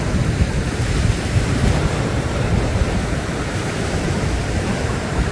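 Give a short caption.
Sea waves washing over shore rocks, with wind gusting on the microphone in low, uneven rumbles.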